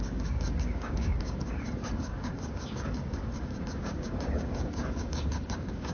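Graphite pencil tip scratching faintly on drawing paper in quick, short flicking strokes, several a second, as fine strands of fur are shaded in.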